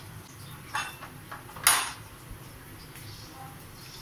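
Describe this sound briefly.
A utensil clinking against a cooking pan of heating water.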